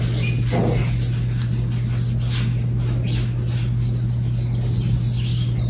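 Small paintbrush dabbing and brushing paint onto a leaf lying on paper, giving irregular soft scratchy taps, with a slightly heavier knock about a second in, over a steady low hum.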